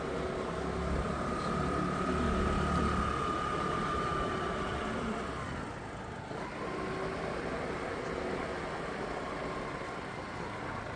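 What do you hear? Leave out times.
Motor vehicle running steadily, a continuous engine and road rumble.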